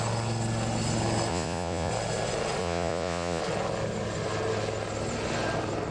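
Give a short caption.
Westland Lynx AH7 helicopter flying low.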